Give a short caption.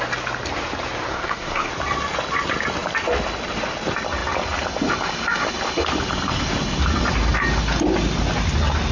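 A litter of dachshund puppies eating together from a metal bowl: wet lapping, chewing and smacking, heard as a steady run of small irregular clicks.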